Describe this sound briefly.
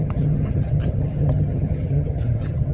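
Oerla OLK-033RD fixed-blade knife shaving bark and wood off a stick, with faint, irregular scraping and scratching.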